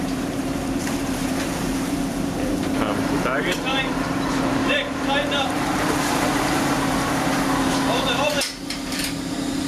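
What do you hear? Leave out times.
Research ship's deck winch and tuggers hauling a rosette water sampler aboard.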